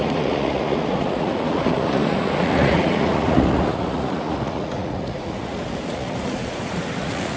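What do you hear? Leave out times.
Sea waves washing, with wind buffeting the microphone, rising and falling in slow swells.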